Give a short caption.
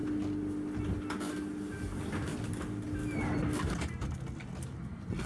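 Steady hum with a few light clicks.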